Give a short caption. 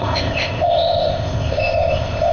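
A bird calling outdoors.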